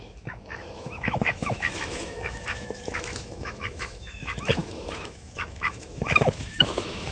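Hens foraging, giving faint, scattered short clucks three or four times, with light ticking in between.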